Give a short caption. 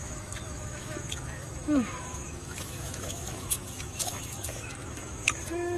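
Insects chirring in a steady, high, pulsing trill, faint overall.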